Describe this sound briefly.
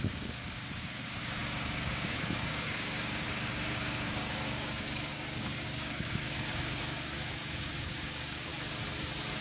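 A small engine-driven power sprayer running steadily, a constant low engine hum under a loud high hiss of spray.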